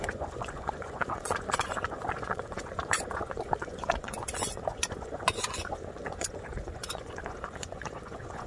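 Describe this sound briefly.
Camp cooking: a steady bubbling hiss from a pot.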